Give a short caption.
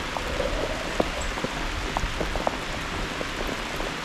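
Steady rainfall, with many small ticks of individual drops landing close by.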